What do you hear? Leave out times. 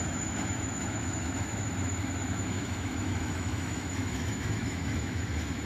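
Intermodal freight train of container flat wagons rolling past at steady speed: a continuous low rumble of wheels on rail.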